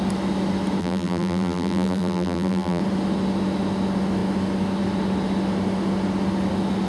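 A steady low hum over a faint even hiss, unchanging throughout, with no distinct events.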